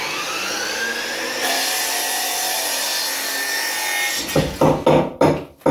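Electric chop saw spinning up with a rising whine, then its blade cutting through a laminate board for a couple of seconds. From about four seconds in, a quick run of sharp knocks, about three a second, from hammering at the wall.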